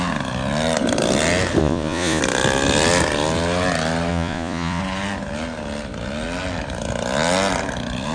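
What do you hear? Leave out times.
The GP-123 engine of a 103-inch Pilot-RC Laser radio-controlled aerobatic plane in flight, its pitch swinging up and down again and again as the plane manoeuvres and passes overhead.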